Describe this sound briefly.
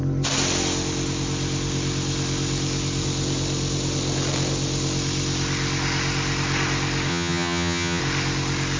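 Airbrush spraying thinned flat black paint to pre-shade the panel lines.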